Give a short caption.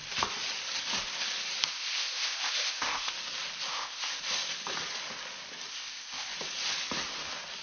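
Hands mixing raw chicken wings in a wet marinade in a bowl: continuous wet squishing and crackling, with scattered sharp clicks.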